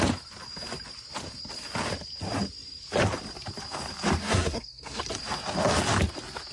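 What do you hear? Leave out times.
Water trickling and splashing as wet carpet mats are lifted and laid into a gold sluice.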